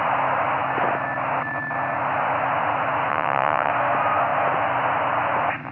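Steady FM radio hiss from the AO-92 (Fox-1D) amateur satellite's 145 MHz downlink, heard on the receiver between stations' transmissions, with a faint short whistle about half a second in. The hiss drops away suddenly near the end, leaving a low hum.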